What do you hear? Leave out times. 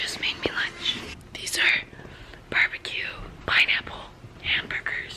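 A woman speaking in a whisper: she has lost her voice to a heavy cold and congestion.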